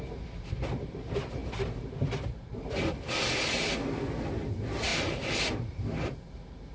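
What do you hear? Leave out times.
Sonny's car wash tunnel heard from inside the car's cabin: a steady low rumble.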